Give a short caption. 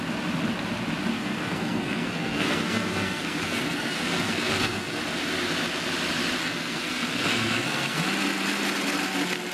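High-powered countertop blender running, crushing ice and fresh strawberries and banana in milk.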